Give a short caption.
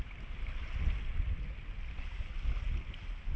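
Wind buffeting the microphone with a low rumble, over the wash of small sea waves.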